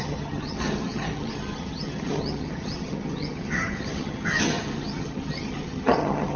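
Outdoor background with a bird repeating a short, high chirp about twice a second, and a couple of louder calls around the middle.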